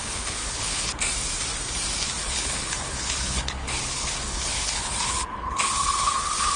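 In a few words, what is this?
spray can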